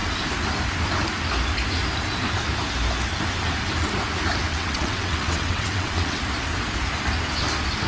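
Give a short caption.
Floodwater rushing fast over stony ground: a steady, unbroken rush with a low rumble underneath.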